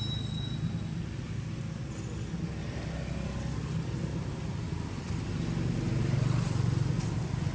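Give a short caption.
Steady low outdoor rumble, like distant road traffic or wind on the microphone.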